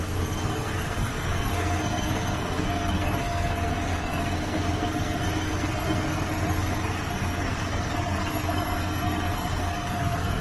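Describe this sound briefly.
Tractor diesel engine working hard under load, heard from inside the cab, with a steady whine over the engine note.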